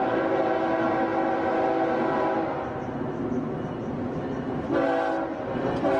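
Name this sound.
freight train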